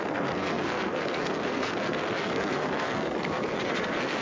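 Passenger train running at speed, heard from an open coach window: wind rushing over the microphone on top of the steady rumble of the wheels on the rails.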